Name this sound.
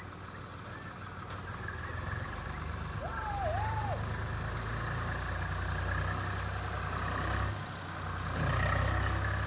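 tractor engine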